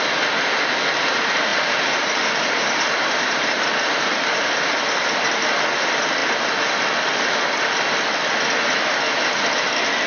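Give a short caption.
Automatic A4 paper roll-to-sheet cutting machine running, a loud, steady mechanical din with no distinct beat.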